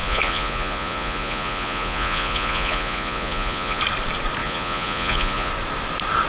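Shallow river water lapping and gurgling against the rocks at the bank, more bubbly in the last couple of seconds, with a couple of light clicks.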